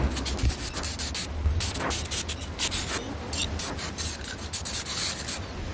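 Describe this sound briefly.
Aerosol spray paint can hissing as paint is sprayed onto a plastic console part.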